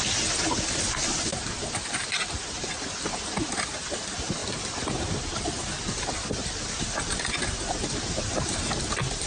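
Hoe striking and scraping loose soil: irregular knocks and clicks at uneven intervals, the sharpest about six and nine seconds in, over faint outdoor background noise.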